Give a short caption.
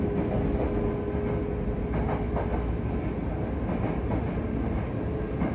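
Cabin running noise of a Yokohama Municipal Subway 3000R train under way: a steady rumble of wheels on rail with scattered clicks over rail joints. A faint high whine from its Mitsubishi IGBT-VVVF drive slowly falls in pitch.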